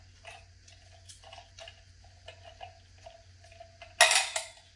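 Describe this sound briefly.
Small irregular clicks and light metallic taps from a brass clock movement and its drum case being handled, each tap ringing briefly.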